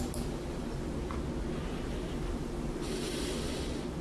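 Two quick clicks of a computer mouse, a fraction of a second apart, then low room tone and a soft breath near the end.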